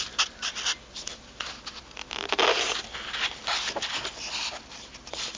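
Pages of a large hardcover book being turned by hand, the paper rustling in several short bursts, the longest and loudest about two and a half seconds in.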